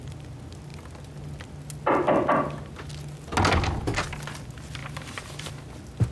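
A few soft knocks and thuds over a low steady hum. The loudest thud comes about three and a half seconds in, and a sharp click follows near the end.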